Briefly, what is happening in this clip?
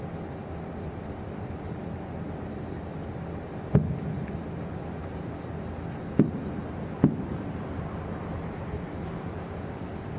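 Distant aerial firework shells bursting.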